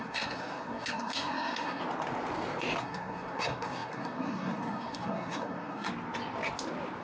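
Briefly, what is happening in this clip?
Circlip pliers and a screwdriver clicking and scraping on the large steel snap ring of a Honda VFR800's rear hub as it is levered off.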